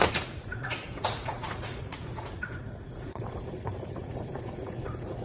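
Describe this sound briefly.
A saucepan of water at a rolling boil, bubbling and popping, as dry fusilli is dropped in and clicks and splashes in the water.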